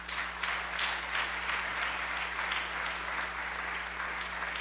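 An audience applauding, many quick claps that swell over the first second and then hold, with a faint steady electrical hum underneath.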